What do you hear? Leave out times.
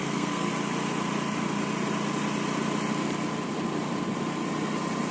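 A small engine running steadily, with a thin steady whine, over a constant rushing noise.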